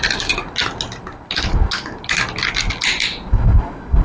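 A metal utensil stirring ice cubes in a tall glass of beer and rum, clinking quickly and irregularly against the glass and ice. The clinking stops about three and a half seconds in and gives way to a couple of soft low thumps.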